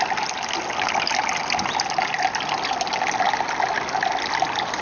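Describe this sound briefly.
Water trickling steadily.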